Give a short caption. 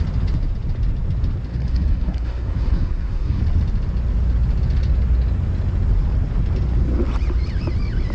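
Steady low rumble of wind buffeting the microphone aboard a small fishing boat at sea.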